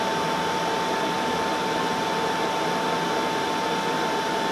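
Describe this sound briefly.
Solder fume extractor fan running steadily: a constant airy hiss with a steady high whine.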